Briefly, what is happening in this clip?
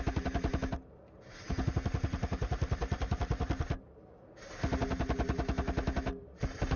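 Power hammer pounding a red-hot leaf-spring steel bar.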